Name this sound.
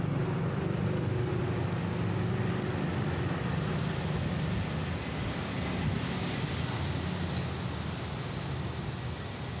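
traffic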